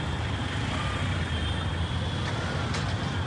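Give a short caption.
Dense, slow-moving traffic of motorcycles and auto-rickshaws packed in a crowd: engines running steadily, horns tooting now and then, and many voices throughout.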